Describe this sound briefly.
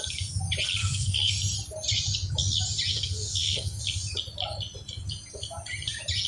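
Small birds chirping and twittering continuously in quick, short calls.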